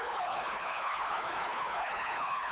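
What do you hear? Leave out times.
Audience shouting and cheering, many voices at once, kept up steadily as two strongmen strain to bend steel bars.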